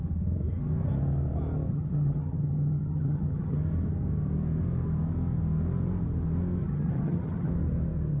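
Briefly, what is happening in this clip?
Can-Am Maverick X3's turbocharged three-cylinder engine running steadily as the side-by-side drives down a dirt trail, heard from the cockpit.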